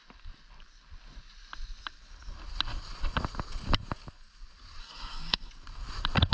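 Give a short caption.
Skis scraping and carving over firm, crunchy snow, heard from a camera on the moving skier, with a rush of air noise on the microphone.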